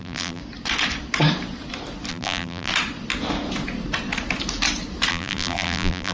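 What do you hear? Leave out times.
A monkey pressing and tapping the keys of a computer keyboard with its fingers.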